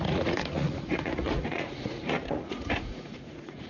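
Camera gear being handled and fitted into its boxes and cases: an irregular run of small clicks, knocks and rustles.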